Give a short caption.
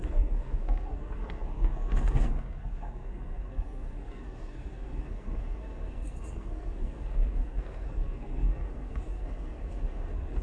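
Car driving on city streets: a steady low rumble of road and engine noise, with a few light clicks or knocks.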